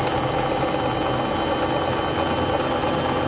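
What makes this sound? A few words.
appliance motor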